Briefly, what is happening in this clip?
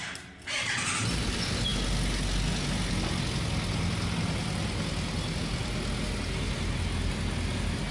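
Suzuki Bandit 1250F's inline-four engine being jump-started on a weak battery: a short burst of cranking.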